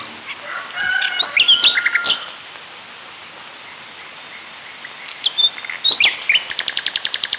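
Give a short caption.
Birds singing: a string of short chirps and whistled notes.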